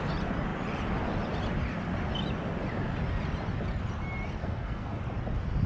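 Steady wind rushing over the microphone, with choppy water lapping close by.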